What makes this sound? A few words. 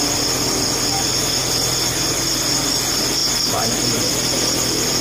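cricket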